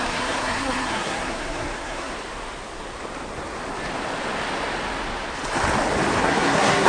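A steady rushing noise with no tune or voice, swelling louder about five and a half seconds in.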